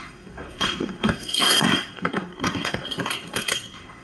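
Small metal trinkets and junk jewelry clinking together as a hand sorts through a pile of them: a run of light, sharp clicks with a faint high ring.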